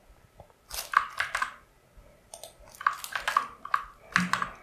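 Computer keyboard keys and mouse clicking faintly in three quick bursts of clicks, as text is copied and pasted into a line of code.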